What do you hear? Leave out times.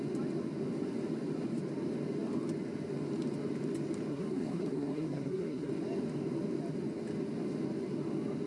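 Steady cabin noise of a Boeing 737-300 taxiing, its CFM56 turbofan engines running at idle, heard from inside the cabin by a window over the wing: an even low rumble with no change in level.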